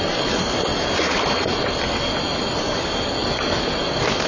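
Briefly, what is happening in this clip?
Rainforest insects keep up a steady high-pitched chorus of several held tones.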